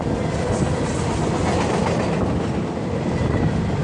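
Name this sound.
freight train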